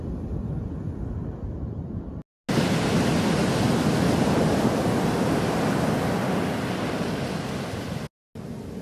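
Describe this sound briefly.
Heavy shorebreak surf: big waves breaking and crashing in a steady roar of whitewater, with wind buffeting the microphone.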